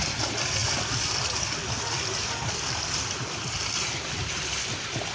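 Wind buffeting the phone's microphone: a low, uneven rumble with a faint hiss above it.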